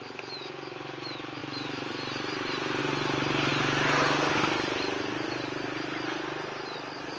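A motor's drone swells to its loudest about halfway, then fades, like a motor vehicle passing. A short, high, falling chirp repeats about twice a second throughout.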